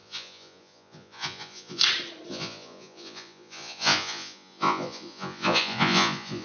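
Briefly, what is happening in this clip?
A screwdriver prying a lithium battery pack out of a jump starter's plastic case, with scattered clicks and scrapes of metal and plastic at irregular intervals.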